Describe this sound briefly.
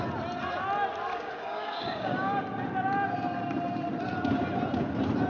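Live sound of an indoor futsal game: players' voices calling out over the court, with frequent short knocks of the ball and shoes on the wooden floor.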